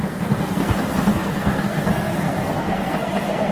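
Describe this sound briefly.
LNER B1 4-6-0 steam locomotive 61306 Mayflower and its coaches passing at speed, the rumble of wheels on rail with some clickety-clack.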